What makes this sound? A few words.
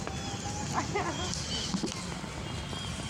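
monkey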